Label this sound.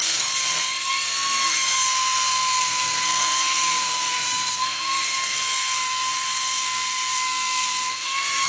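angle grinder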